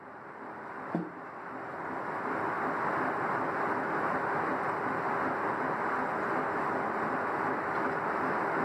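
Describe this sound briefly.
Steam sawmill machinery running steadily with a constant mechanical din and faint hum.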